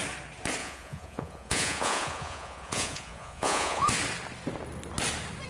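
Fireworks going off: about six sharp bangs from aerial shells bursting overhead, spread over six seconds, each bang trailing off as it echoes.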